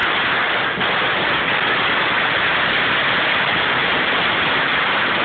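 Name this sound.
firecrackers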